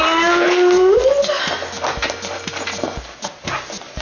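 A woman's voice drawing out a long 'aaand' for about a second and a half, its pitch creeping up and then sliding higher at the end. Short clicks and rustling of her hands rummaging through a handbag follow.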